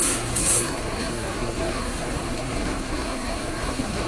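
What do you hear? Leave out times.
City bus engine idling steadily.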